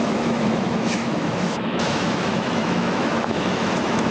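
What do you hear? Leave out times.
Steady running noise from riding in an open-sided passenger cart, with a constant low hum under it.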